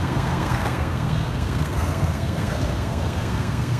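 Skateboard wheels rolling over asphalt, a steady low rumble, mixed with the engines of city traffic.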